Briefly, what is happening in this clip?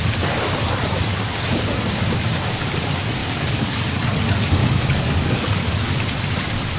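Heavy rain falling steadily.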